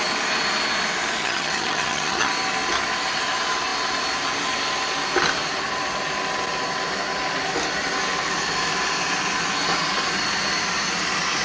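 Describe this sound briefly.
ZOOZEE Z50 robot vacuum running steadily, its motor and brushes making a steady whirring.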